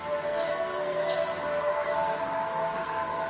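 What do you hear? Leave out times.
Osaka Metro 80 series linear-motor subway train at a platform.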